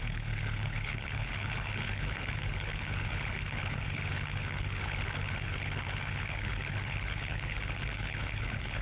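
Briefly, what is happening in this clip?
Race car's engine running hard at speed, heard from an onboard camera mounted on the car. The engine note stays fairly steady throughout, with a constant rushing noise over it.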